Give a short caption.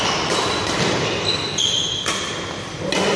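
Badminton rally.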